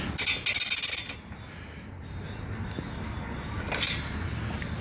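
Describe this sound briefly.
Metal hand tools clicking and clinking against an aircraft engine's cylinder heads and spark plugs as a plug socket on an extension is fitted and worked. The clicks are scattered.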